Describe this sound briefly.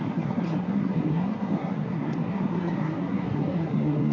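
Cabin running noise inside an N700A-series Shinkansen car: a steady low rumble.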